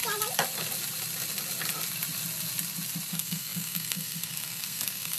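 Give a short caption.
Chopped onion and mixed vegetables sizzling in oil in a nonstick frying pan, stirred with a spatula that scrapes and knocks against the pan now and then.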